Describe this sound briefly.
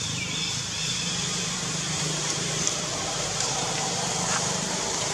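A steady low hum under the scene.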